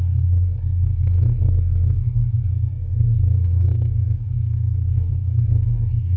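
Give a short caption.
NY Waterway ferry's diesel engines running with a steady, deep rumble while the boat is held at the pier, with scattered light knocks and footsteps on the deck over it.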